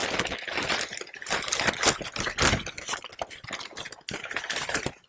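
Brown kraft packing paper rustling and crinkling as hands dig through a stuffed box, an uneven run of crackles and rustles that falls quiet shortly before the end.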